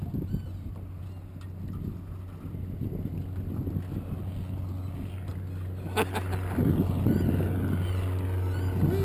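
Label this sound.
wind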